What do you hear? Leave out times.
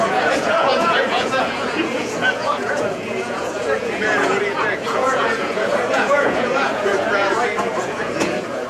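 Ringside crowd of spectators chattering and calling out, many overlapping voices with no single clear speaker.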